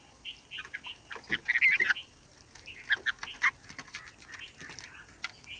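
Red-vented bulbuls calling: short, bright chirps and chattering notes, busiest about a second and a half to two seconds in and again around three seconds in.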